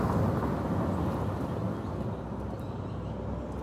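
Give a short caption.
Outdoor garden ambience.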